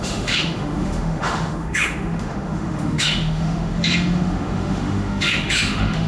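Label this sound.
budgerigar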